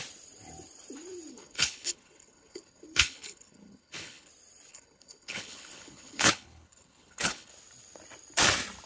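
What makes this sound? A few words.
machete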